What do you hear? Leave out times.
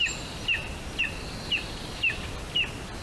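Lesser spotted eagle chick calling.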